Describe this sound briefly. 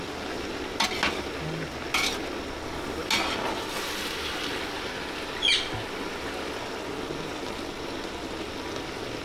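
Vegetables frying in oil in a large aluminium pot, with a steady sizzle, while a metal ladle stirs and scrapes through them.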